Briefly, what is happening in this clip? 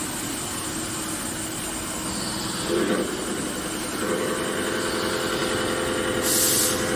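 CNC lathe with a high-speed thread-whirling head, running with a steady machine hum.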